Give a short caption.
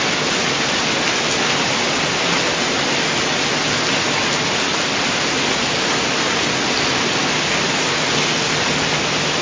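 Steady rain falling on tree foliage: an even hiss with faint scattered drop ticks. The low end is cut away by a high-pass filter.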